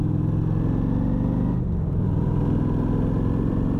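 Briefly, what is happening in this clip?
V-twin chopper motorcycle engine pulling through the gears.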